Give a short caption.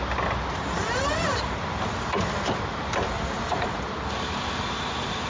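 Mitsubishi FBP30K battery-electric forklift running.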